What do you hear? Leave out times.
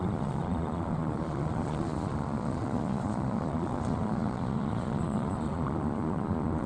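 Steady outdoor ambience: an even, low rumbling background noise.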